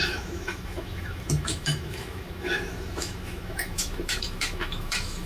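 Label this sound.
eating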